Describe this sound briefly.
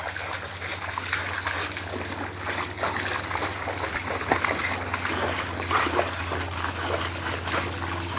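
American Bulldog splashing in a swimming pool and snapping at a stream of hose water, giving short barks and whines over the steady trickle and splatter of the water.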